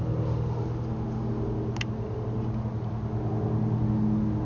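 Steady low machine hum with several pitched tones, one more tone joining about a second in, and a single sharp click about two seconds in.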